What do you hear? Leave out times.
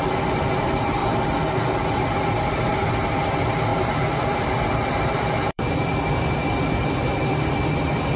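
Steady cockpit noise of a CF-18 Hornet fighter in flight.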